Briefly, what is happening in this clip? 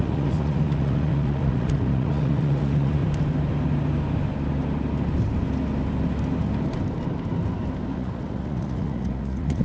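Car engine and tyre noise while driving.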